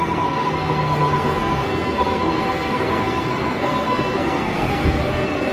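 Inside a New York City subway car pulling into a station: a steady rumble and hum with a high whine that sags slightly about four and a half seconds in, and a couple of low thumps.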